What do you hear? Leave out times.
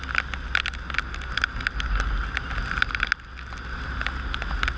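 Raindrops hitting the camera on a motorcycle ridden in heavy rain, a dense patter of sharp clicks over steady wind rumble.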